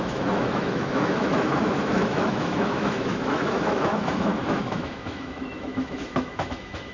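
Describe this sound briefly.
Electric NS Sprinter passenger train passing close by, its wheels running loud over the rails.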